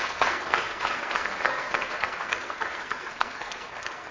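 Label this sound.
applause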